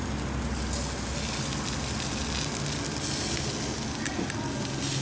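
Ground-pork skewers sizzling on a wire grill: a steady hiss with a couple of sharp pops about two-thirds of the way through.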